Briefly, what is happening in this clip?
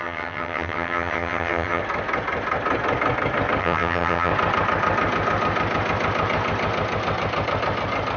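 Escort 335 tractor's two-cylinder diesel engine idling steadily, with a fast, even beat of firing strokes.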